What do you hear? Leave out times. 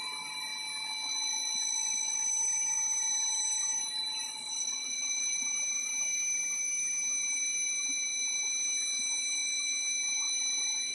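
Vertical engine head surface grinding machine running steadily while it grinds an engine cylinder head: a steady high-pitched whine with overtones over a continuous hiss.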